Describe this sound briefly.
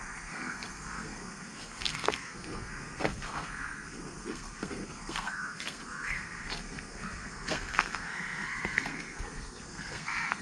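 Crows cawing repeatedly over faint outdoor ambience, with a few sharp clicks.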